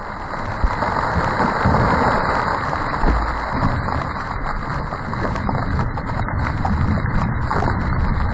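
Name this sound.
shotgun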